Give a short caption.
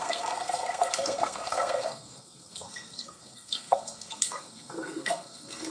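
Kitchen tap running into a stainless steel sink while shaggy ink cap mushrooms are rinsed by hand under the stream. The splashing is steady.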